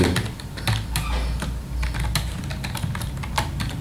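Computer keyboard typing: a run of faint, quick key clicks at an uneven pace.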